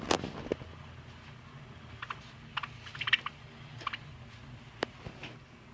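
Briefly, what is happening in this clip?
Budgerigar giving short chirps and chattering notes while being stroked.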